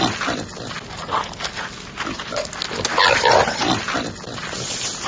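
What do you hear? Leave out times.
Hog squealing while it is being knifed.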